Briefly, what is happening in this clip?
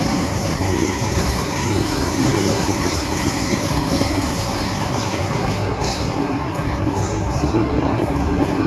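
MTR M-Train metro car running at speed, heard from inside the car: a steady, loud rumble of wheels on rail.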